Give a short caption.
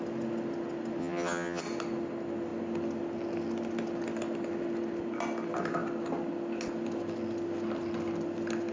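Small metal parts clinking and tapping.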